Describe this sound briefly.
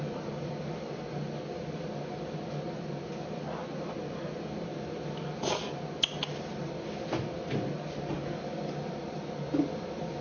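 Bathroom tap running steadily into a sink.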